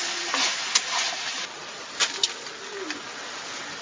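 Fish and tomatoes sizzling in a frying pan while being stirred with wooden chopsticks, with a few sharp clicks of the chopsticks against the pan. The hiss eases slightly partway through.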